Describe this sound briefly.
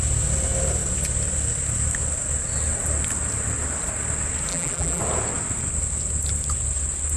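Steady, high-pitched, unbroken insect drone in a tropical plantation, over a low background hum and a few faint clicks.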